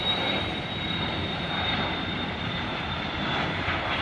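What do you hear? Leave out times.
Dassault Falcon 2000EX's twin Pratt & Whitney PW308C turbofans at takeoff power: a steady jet rush with a high whine that slowly falls in pitch.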